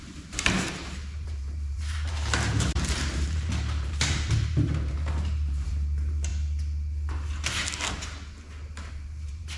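A heavy plastic-cased portable power station and its expansion battery being handled on a wooden workbench: a low rumble as the wheeled power station is moved across the tabletop, with several knocks and bumps as the units are set down, and a knock near the end as the expansion battery is stacked on top.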